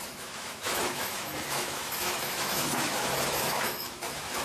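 A black fabric bag rustling as it is handled and rummaged through, with a sharper knock about a second in and a short click near the end.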